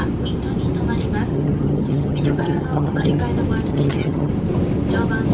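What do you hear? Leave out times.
Interior running noise of a JR East E657 series limited express electric train at speed: a steady low rumble with a constant hum, with faint voices of people talking in the carriage.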